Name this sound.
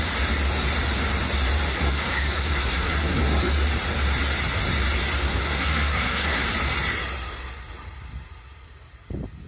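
train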